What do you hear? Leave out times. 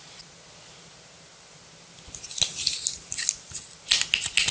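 Close-up ASMR handling sounds over a glass baking dish: several separate bursts of crisp clicking, rattling and crackling as small plastic beads and other items are set into the dish.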